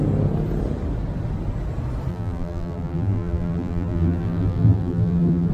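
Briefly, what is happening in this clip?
Car engine and road noise while driving in city traffic.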